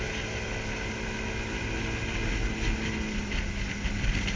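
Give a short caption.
Bass boat's outboard motor running under way, with wind and water rushing past.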